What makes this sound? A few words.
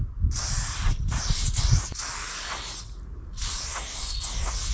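spray can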